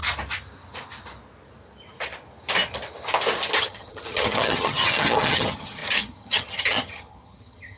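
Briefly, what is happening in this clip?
Intermittent rustling and scraping with scattered sharp knocks and clatters, as objects or dry material are handled.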